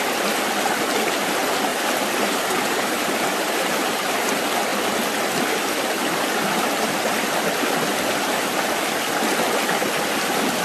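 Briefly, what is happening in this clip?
Steady rush of running water, like a stream.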